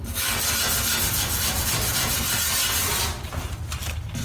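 Pulsed MIG welding arc running aluminum wire into 5052 aluminum plate: a steady hiss that starts a moment in and cuts off about three seconds later as the bead is stopped.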